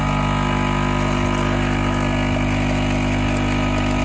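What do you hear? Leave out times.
Tassimo pod coffee machine brewing, its pump humming steadily as coffee pours into the cup.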